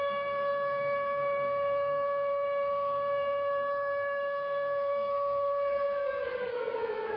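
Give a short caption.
Civil-defence air-raid siren wailing in mourning for earthquake victims.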